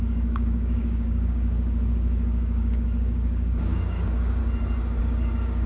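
Portable butane camping stove burning under a wok, a steady low roar.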